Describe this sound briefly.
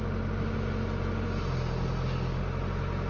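Red wheeled excavator's diesel engine running steadily, heard from the operator's cab, while its boom and bucket dig a pit in soil. The engine note shifts a little a few times as the hydraulics take load.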